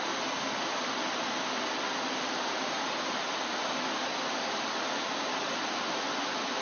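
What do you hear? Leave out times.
Vacuum cleaner running, a steady rush of air with no change in pitch or loudness.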